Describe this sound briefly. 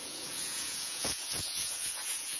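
Compressed-air blow gun blasting sanding dust off a sanded, body-filled car fender ahead of primer.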